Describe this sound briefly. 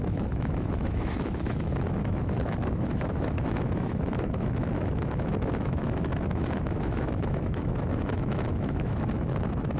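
Steady road rumble and wind noise of a moving car, heard from inside it.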